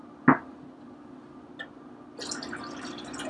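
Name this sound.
pouring liquid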